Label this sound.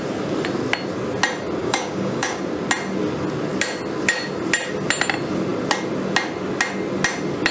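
hammer on anvil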